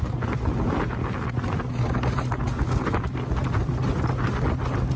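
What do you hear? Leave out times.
Outboard motor of a small aluminium boat running steadily while under way, with heavy wind buffeting the microphone.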